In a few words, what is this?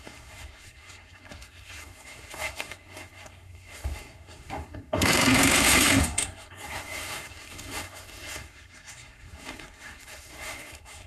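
sewing machine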